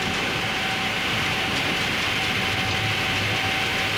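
Boeing 777 flight deck during the takeoff roll at takeoff thrust: the engines and the wheels rolling on the runway make a steady rumble with a constant hiss and a thin steady tone. A few light knocks come through from the gear.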